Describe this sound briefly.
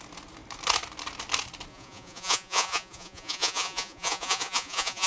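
A 3x3 Rubik's cube being speed-solved: the plastic layers turning in rapid flurries of clicking and clacking, with brief pauses between bursts.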